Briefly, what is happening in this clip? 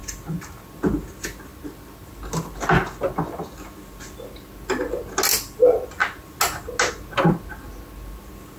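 Irregular light clicks and knocks of small hard parts and tools being handled.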